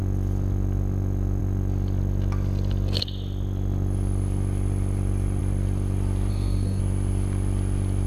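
Benchtop wood lathe motor running slowly with a steady hum while a thin CA-glue finish is rubbed onto the spinning bottle stopper with a rag. A single sharp click comes about three seconds in.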